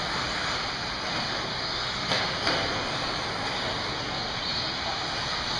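1/10-scale 4x4 RC buggies running on an indoor track: a steady hiss of motors and tyres echoing in a large hall, with two sharp knocks close together about two seconds in.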